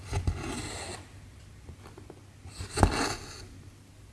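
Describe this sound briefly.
Cross-stitch needle and silk thread being pulled through 11-count cross-stitch fabric, stitch after stitch.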